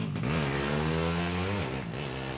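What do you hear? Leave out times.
Motorcycle engines revving.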